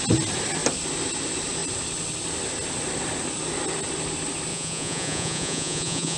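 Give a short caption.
Steady high-pitched drone of insects.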